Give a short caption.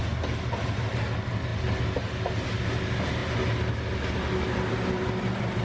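Loaded freight wagons of a limestone train rolling past at close range: a steady heavy rumble with the rhythmic clickety-clack of wheels over the rail joints.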